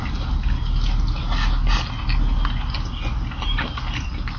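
Close-miked chewing and small wet mouth clicks of people eating, over a faint steady low hum.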